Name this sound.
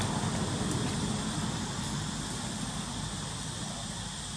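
engine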